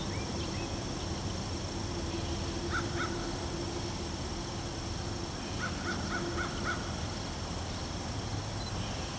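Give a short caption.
Crows cawing in short runs of several harsh caws, five or so times.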